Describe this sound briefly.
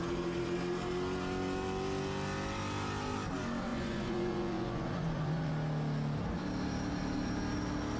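Race car engine running hard at high revs, its pitch climbing.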